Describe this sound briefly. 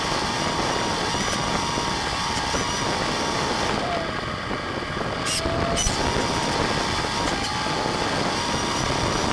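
A radio-controlled FPV model plane's motor and propeller running at a steady pitch with rushing wind, heard from the onboard camera.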